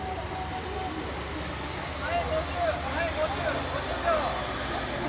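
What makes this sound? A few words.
voices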